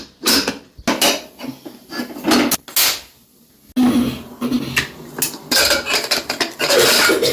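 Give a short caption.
Potatoes thudding into a steel pressure cooker.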